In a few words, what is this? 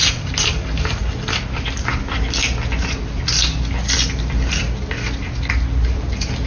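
cat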